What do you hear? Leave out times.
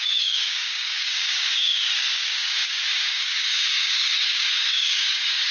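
Steady high-pitched drone of a summer insect chorus.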